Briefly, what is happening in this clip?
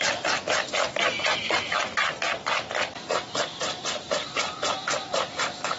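Eggs and batter being beaten by hand in a bowl with a fork and a coil whisk.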